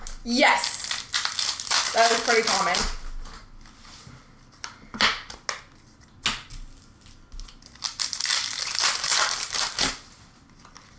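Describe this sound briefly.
Plastic trading-card pack wrappers being torn open and crinkled in repeated bursts, as packs are opened and their cards handled.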